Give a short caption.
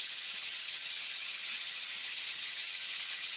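Stovetop pressure cooker venting steam under pressure.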